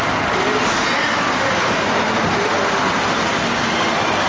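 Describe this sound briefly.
Steady, even rush of motor-vehicle noise with no distinct events.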